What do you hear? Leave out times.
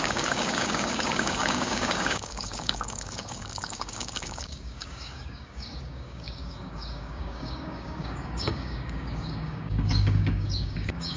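Chicken curry gravy bubbling and sizzling in a pan while a wooden spatula stirs it, with scattered clicks.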